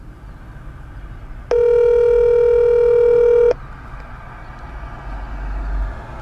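Telephone ringback tone of an outgoing call: one steady ring about two seconds long, starting about one and a half seconds in, over a low line hiss.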